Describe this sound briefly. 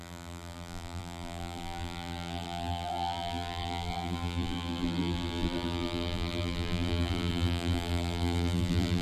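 Irish Rail 8520 class DART electric multiple unit pulling away and accelerating past.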